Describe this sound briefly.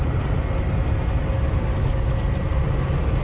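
Subaru BRZ's flat-four engine cold started at the exhaust.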